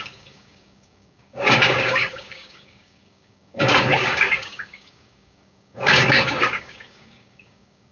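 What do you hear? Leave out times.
Maytag Centennial top-load washer agitating a load in water on its delicate cycle.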